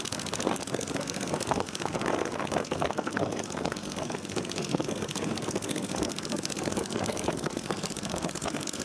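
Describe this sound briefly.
Motorcycle engine running at road speed under a heavy rush of wind noise on the microphone, its pitch rising and falling slightly with the throttle.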